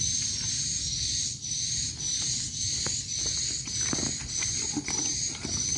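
An animal's high-pitched call, a short rising note repeated steadily about twice a second. A sharp knock about four seconds in, and a low rumble underneath.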